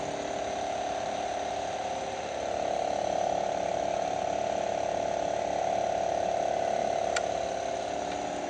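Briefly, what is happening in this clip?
Bode longitudinal seam welder running.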